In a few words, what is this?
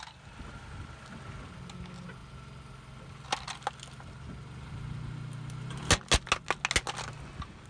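plastic toy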